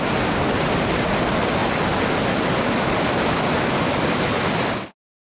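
Whetstone Brook in flood, a brown torrent rushing through its channel: a loud, steady roar of turbulent water that cuts off suddenly near the end.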